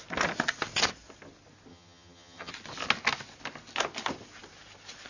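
Rustling and light clicks of large folded paper poster sheets being handled and unfolded, in short irregular bursts with a quieter gap about one and a half seconds in.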